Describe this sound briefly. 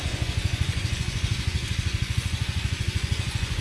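Small boat engine running steadily with a fast, even chugging beat.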